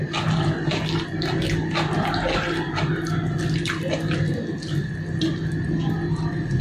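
Close-miked wet eating sounds: chewing, and fingers squishing and mixing rice with rendang on a steel plate, heard as a dense string of short, sticky clicks.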